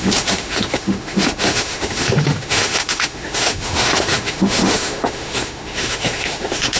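Bubble wrap crinkling and crackling in quick, irregular clicks as hands pull and tear it open.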